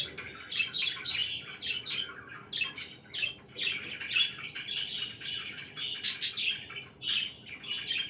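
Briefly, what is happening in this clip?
Pet budgerigars chattering and chirping without a break, a dense warbling chatter broken now and then by louder, sharp squawks.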